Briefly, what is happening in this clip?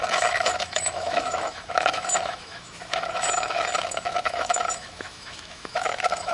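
Scottish terrier growling in play while rolling and wrestling with a plastic flying disc on concrete.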